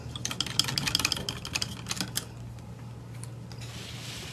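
A quick run of light clicks and taps, like small hard objects being handled, lasting about two seconds. A faint soft hiss follows near the end, over a low steady hum.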